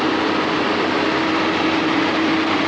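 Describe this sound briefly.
Engine running steadily: an even mechanical drone with a constant hum, unchanging throughout.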